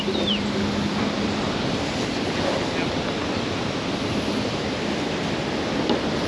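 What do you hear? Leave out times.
Steady wind noise on the microphone over river water lapping at the dock.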